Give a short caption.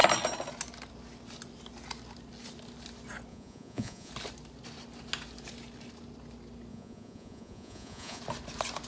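Cooked spaghetti squash being scraped out of its shell, with scraping, rustling and tapping and knocks against a stainless steel bowl.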